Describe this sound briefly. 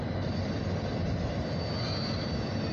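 Freight train cars rolling past on the rails: a steady rumble of wheels on track.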